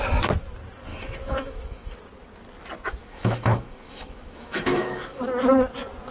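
Honeybees buzzing around the hive, single bees flying close past, loudest in a pass near the end. Two sharp knocks come early and a little past the middle as the hive parts are handled.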